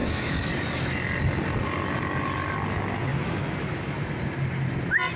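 Small motorcycle's engine running steadily on the move, fed hydrogen gas from a homemade HHO kit into its carburettor intake, with wind and road noise. Two short rising chirps come near the end.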